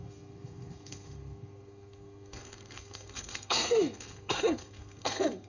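A person coughing three times near the end, a little under a second apart, after some soft rustling of a plastic bag.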